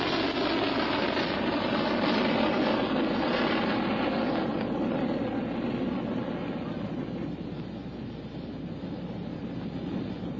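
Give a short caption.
Solid-fuel rocket motor of a Polaris test missile at lift-off from a flat launch pad and in its climb.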